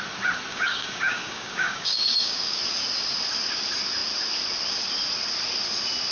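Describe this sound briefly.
Woodland ambience with birds and insects.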